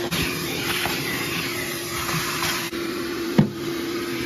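Shop vacuum running steadily with a high motor whine, its hose nozzle sucking up dirt and debris. A sharp knock comes about three and a half seconds in.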